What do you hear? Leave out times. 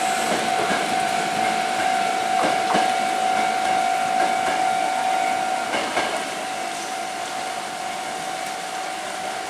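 Hankyu 1000-series electric train pulling out of the station.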